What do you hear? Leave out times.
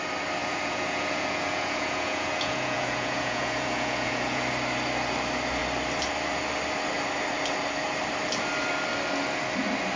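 A 3D printer running a print: a steady whir of its cooling fans.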